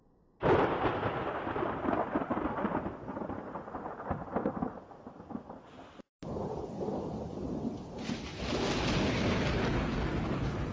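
Thunder close by: a sudden loud crack about half a second in, rolling into a long rumble. It breaks off abruptly, and after a short gap a second peal of thunder starts up and swells louder near the end.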